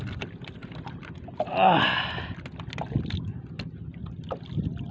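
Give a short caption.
Wind and water noise around a small outrigger fishing boat, with scattered light clicks and knocks from hands handling a net and baiting a hook.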